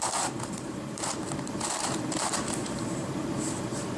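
Plastic layers of a Crazy Radiolarian twisty puzzle clicking and clacking as its faces are turned by hand, in about five short bursts, the loudest two in the middle.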